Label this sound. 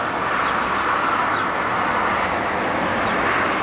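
wind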